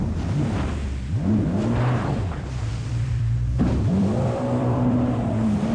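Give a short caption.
Jet ski engine running at speed. Its note dips and climbs back several times.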